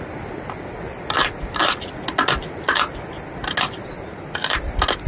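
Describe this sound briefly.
Kitchen knife chopping on a wooden cutting board as small onions are cut.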